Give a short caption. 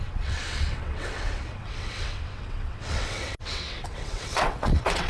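Wind rumbling and buffeting on an action camera's microphone.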